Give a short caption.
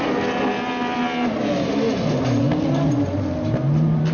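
Off-road racing cars' engines revving hard on a dirt track, the pitch climbing and dropping again and again through gear changes and lifts off the throttle, with the tyres sliding on the loose surface.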